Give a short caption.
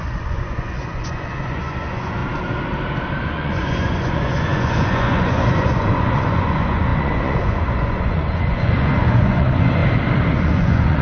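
Jet airliner's turbofan engines spooling up for takeoff.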